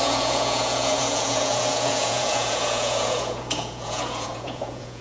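Small electric drive motors and gearing of a student-built robot vehicle whirring steadily as it drives across a tile floor. The whirring stops about three seconds in, followed by a few light clicks.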